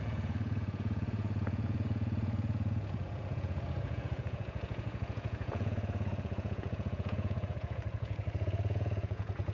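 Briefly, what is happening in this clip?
Motorcycle engine running as the bike rides a rough dirt track, with a fast, even firing pulse.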